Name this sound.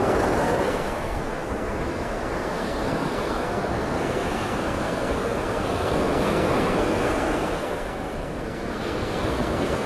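ocean waves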